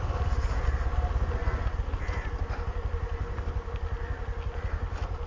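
Motorcycle running at low speed on a gravel dirt road, heard from the rider's seat with a heavy low rumble. It grows gradually quieter as the bike slows.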